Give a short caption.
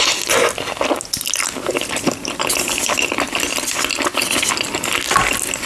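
Close-miked chewing of soft, cheesy shepherd's pie (mashed potato, ground beef and vegetables): irregular wet mouth sounds and bites, one after another.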